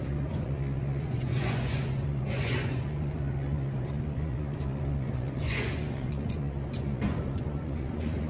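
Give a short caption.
Hand work with an open-end wrench on a brass hydraulic hose fitting.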